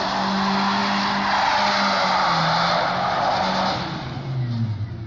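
Ford Thunderbird Turbo Coupe doing a burnout: the rear tyres squeal against the pavement over the engine held at steady high revs. About three and a half seconds in, the squeal dies away and the engine revs fall off.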